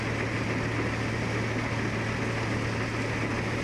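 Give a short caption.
Paddy thresher running steadily while threshing rice. It makes a loud, even machine noise with a constant low hum underneath.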